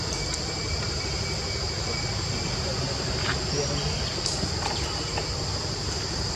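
Steady, high-pitched insect chorus, with a low rumble underneath and a few faint clicks. The sound cuts off abruptly at the very end.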